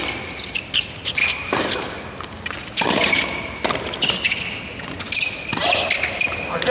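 A tennis rally on an indoor hard court: racket strikes on the ball every second or two, with short squeaks of shoes on the court between them.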